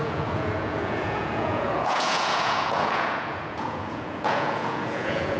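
A ball being struck by solid wooden paddles and rebounding off the court walls during a rally: four sharp cracks, the first about one and a half seconds in and the loudest, the last just before five seconds. Each crack rings on in the echo of the large court.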